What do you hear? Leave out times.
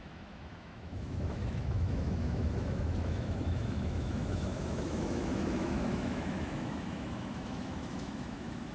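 Light-metro tram running on the rails.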